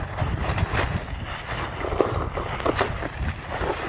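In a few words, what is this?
footsteps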